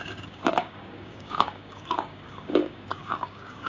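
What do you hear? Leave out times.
Close-miked biting and chewing of pieces of baked terracotta clay: a string of sharp crunches, with denser bursts of crunching a few times.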